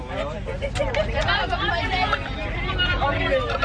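Overlapping chatter of several young people inside a bus, over the steady low rumble of the bus's engine and road noise.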